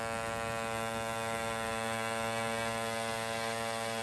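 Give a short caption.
Aurora K-650 6.5 cc single-cylinder two-stroke model diesel engine running steadily at an even speed, turning an 11 x 7 nylon propeller: a high, continuous buzz.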